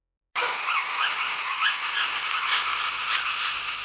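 Repeated short chirping animal calls over a steady hiss, like a recorded nature ambience, starting suddenly about half a second in.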